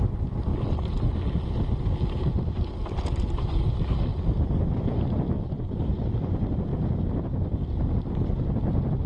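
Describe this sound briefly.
Loud wind buffeting on the microphone over the rumble and clatter of a mountain bike's knobby tyres and frame on a fast dirt-and-gravel descent.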